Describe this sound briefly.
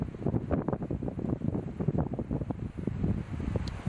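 Wind buffeting the microphone.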